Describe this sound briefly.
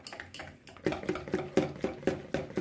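Wire whisk beating thick, creamy cake batter by hand in a plastic bowl: rapid, even swishing strokes with the wires clicking against the bowl.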